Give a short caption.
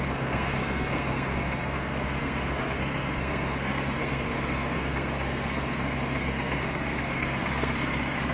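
Heavy vehicle engine idling steadily, with an even low throb.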